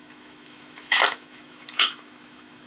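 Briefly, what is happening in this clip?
Handling noise from a plastic hot air gun handle turned over in the hands.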